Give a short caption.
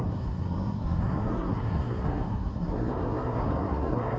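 Wind buffeting a GoPro's microphone on a run down a groomed ski slope.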